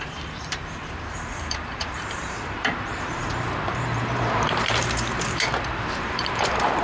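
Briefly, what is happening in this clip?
Hand tools working on the wheel hub assembly's bolts: a socket and long-handled wrench clinking and knocking on metal in scattered sharp clicks.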